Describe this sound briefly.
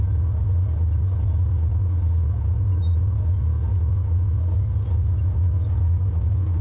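Tractor engine running steadily under load, heard from inside the cab as a constant low rumble with no change in pace.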